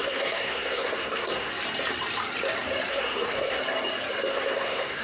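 Bathroom sink tap running in a steady stream, cutting off just before the end.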